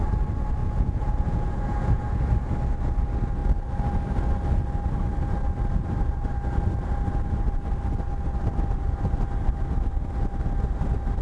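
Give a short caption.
BMW R1250 GS Adventure's boxer twin holding a steady highway cruise at about 65 mph, its drone mixed with heavy wind rumble. The sound stays even throughout, with no change in revs.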